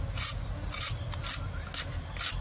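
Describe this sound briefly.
Steady high-pitched insect drone.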